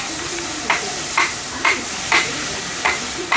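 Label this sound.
chisel and mallet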